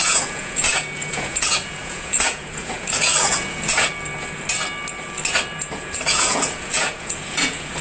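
Steel spatula scraping and knocking against a metal kadai as fried bitter gourd and potato pieces are stirred and tossed with dry spices, in irregular strokes about once or twice a second, some followed by a faint metallic ring.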